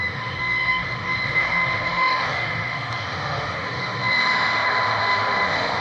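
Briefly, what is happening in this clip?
Airbus A320neo turbofan engines at takeoff power.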